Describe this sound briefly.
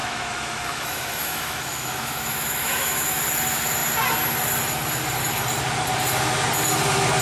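WDP4 diesel-electric locomotive with a two-stroke EMD 710 engine, working as it hauls a passenger train toward the listener. A steady low engine throb with rail noise grows louder as it approaches.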